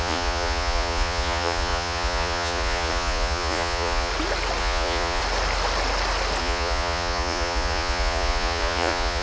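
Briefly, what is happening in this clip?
Shallow, rocky creek running over riffles and pocket water: a steady, unbroken rush of water with a low rumble underneath.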